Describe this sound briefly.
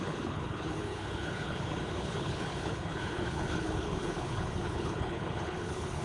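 Steady drone of motor-driven workshop machinery running.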